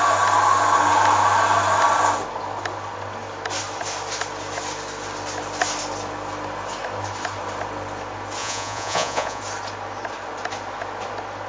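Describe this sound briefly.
LG Direct Drive front-loading washing machine mid-cycle.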